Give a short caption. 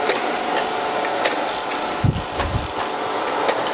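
Landis surface grinder running, its wheel grinding the tops of camel-back straight-edge castings in a heavier roughing cut as the table strokes back and forth: a steady hum with a gritty, ticking grinding noise throughout.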